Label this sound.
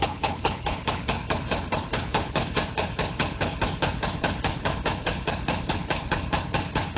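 hydraulic breaker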